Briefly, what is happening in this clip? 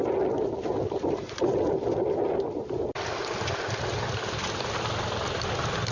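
Outdoor street noise with wind rumbling on the microphone as the camera moves along at walking pace.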